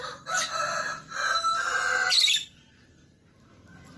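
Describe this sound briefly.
Lovebird calling in a string of short, sharp, high chirps.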